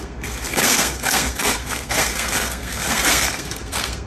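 Packaged fabric being handled, rustling and crinkling in a string of short bursts, the loudest about a second in and again just after three seconds.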